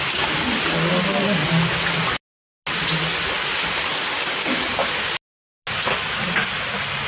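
Steady rain falling, with scattered drops ticking; the sound cuts out briefly twice, about two and five seconds in.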